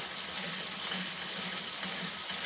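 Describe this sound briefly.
A car alternator converted into a brushless motor running, spinning a bicycle's chain drive and rear wheel: a steady mechanical whirring hum.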